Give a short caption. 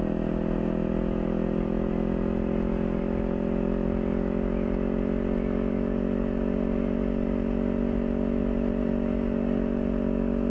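Motorcycle engine running steadily at cruising speed, its pitch rising and dipping slightly now and then.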